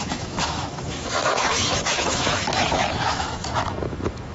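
Page of a hardcover picture book being turned: paper rustling and crinkling in a string of short scrapes, with a few sharp clicks, busiest in the middle.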